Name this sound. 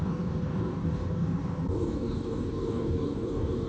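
helicopter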